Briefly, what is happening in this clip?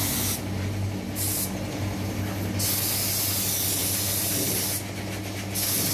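Compressed-air paint spray gun hissing as it sprays paint, in long runs broken by several short pauses where the trigger is let go, over a steady low hum.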